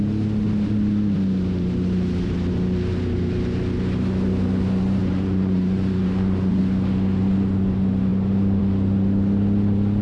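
Jet ski engine running steadily at cruising speed, its note dropping a little about a second in, with water rushing beneath the hull.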